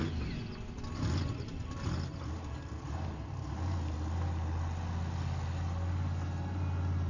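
Monster truck's supercharged V8 engine revved in three quick blips, each falling away, then running on with a steady low drone as the truck drives through mud.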